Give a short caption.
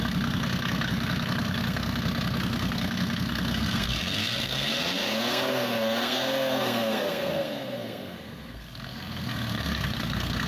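Mercedes-Benz OM606 inline-six diesel idling with its valve cover off.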